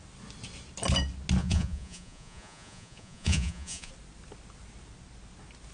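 Light knocks and taps of a paintbrush against an ink bottle while ink is worked onto paper: three quick knocks about a second and a half to one and a half seconds in, and one more near three and a half seconds in, in an otherwise quiet room.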